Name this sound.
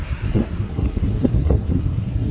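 wind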